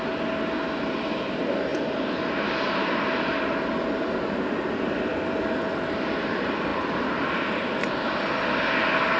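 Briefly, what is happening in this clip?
Airbus A319's CFM56-5A turbofan engines running at taxi power.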